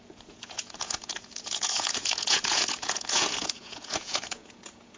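Plastic trading-card wrapper crinkling and rustling in the hands, densest between about one and three and a half seconds in, then a few light clicks as it is set aside.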